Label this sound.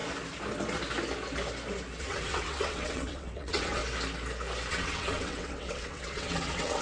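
liquid pouring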